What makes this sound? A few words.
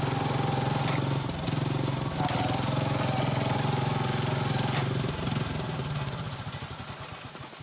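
engine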